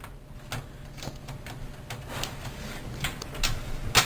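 Irregular clicks and knocks over a steady low hum, with a loud thump about four seconds in.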